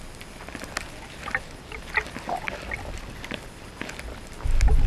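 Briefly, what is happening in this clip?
Water sounds picked up by a speargun-mounted camera at and under the sea surface: scattered sharp clicks.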